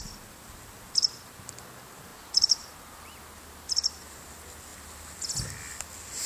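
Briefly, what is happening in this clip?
Mallard ducks and ducklings calling: a few scattered high peeps early on.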